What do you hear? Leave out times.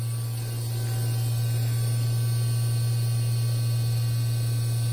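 Steady, loud low electrical hum with faint higher steady tones above it, from a running 5 kVA 400 Hz static frequency converter and the aerospace oven it powers.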